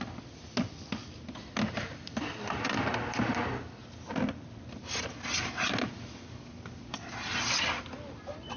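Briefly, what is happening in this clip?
Clear plastic Logix craft storage cases being handled and shifted on a store shelf.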